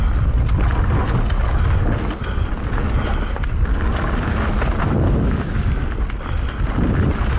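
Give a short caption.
Wind buffeting an action camera's microphone as a mountain bike runs down a gravel flow trail, with tyres crunching and the bike rattling over loose stones.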